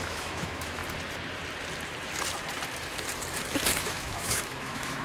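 Rustling and a few light scrapes and clicks as a climber on a rope moves against branches, over a steady outdoor background hiss.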